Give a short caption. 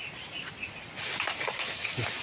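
Insects chirring in one steady, high-pitched drone, with a few faint scattered clicks and rustles.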